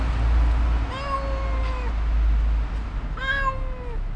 Sobbing of the cat in Vinohrady
Lužická street is one of the most beautiful streets of Vinohrady, if not in whole Prague. In both sides it is line with huge trees full of birds. Today was a bit like in the beginning of the spring. When I was walking down the street Ive heard urgent sobbing of a cat. Finally I found the cat in small opening under the entrance. Somebody from the house has said to me, that he knows the cat. But I have to go there tomorrow again. It seems, that the cat can get out from the cellar.
...the other day the cat was gone * so it is safe